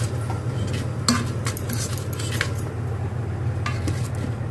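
Plastic rice paddle stirring and scraping raw rice grains around the metal inner pot of an electric multi-cooker, toasting the rice in hot ghee on the sauté setting. The scrapes and clicks come thick for about three seconds, then thin out, over a low steady hum.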